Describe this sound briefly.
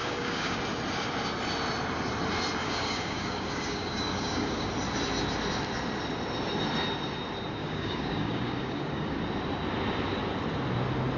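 Turbofan engines of a Bombardier CRJ regional jet on final approach to land: a steady rumble with a mid-pitched hum and a high whine, both slowly falling in pitch as the jet passes.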